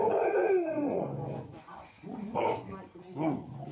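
Clumber spaniel making its 'wow wow' vocal noises: one long drawn-out call falling in pitch over the first second and a half, then two shorter calls in the second half.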